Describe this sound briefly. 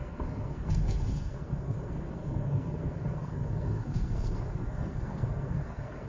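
Car engine and road rumble heard from inside the cabin while driving, with occasional light clicks and rattles.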